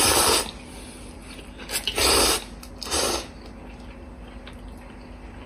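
A person eating instant noodles with chopsticks: three short slurps, the first at the start, then two more about two and three seconds in.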